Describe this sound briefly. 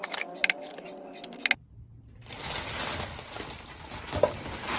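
Plastic packaging crinkling and lids clicking as glass food containers are unwrapped and handled.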